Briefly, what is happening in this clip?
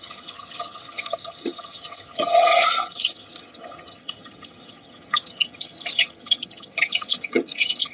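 Peeled boiled eggs frying in hot oil in a saucepan.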